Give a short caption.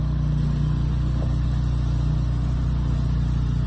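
Engine of a stripped-down pickup truck working its way over a dirt mound off-road, held on steady throttle.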